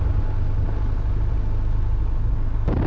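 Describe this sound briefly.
The Ercoupe's Continental O-200 engine runs at low taxi power with a steady low drone.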